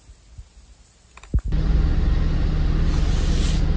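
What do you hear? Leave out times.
Crinkling and rustling of a boxed sunscreen pack being handled in its packaging, with a few sharper scrapes.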